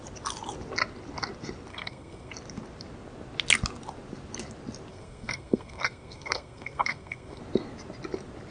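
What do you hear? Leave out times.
Close-miked chewing of a soft, spongy fermented rice cake (janggijitteok): wet mouth smacks and clicks at irregular intervals.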